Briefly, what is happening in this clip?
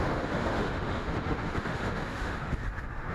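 Strong sea wind buffeting the microphone.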